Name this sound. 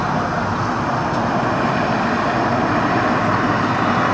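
background noise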